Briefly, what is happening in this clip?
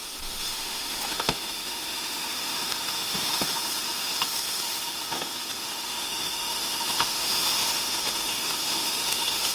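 Slices of wagyu beef sizzling in a hot frying pan on a portable gas canister stove. A few clicks and taps of handling come first.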